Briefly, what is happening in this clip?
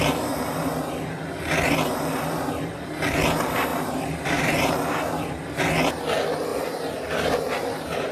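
Handheld gas torch burning with a steady hiss, swelling and fading as the open flame is swept back and forth over metal parts. A single sharp knock comes shortly before the sound cuts off suddenly.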